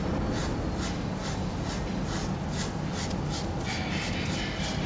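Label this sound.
paintbrush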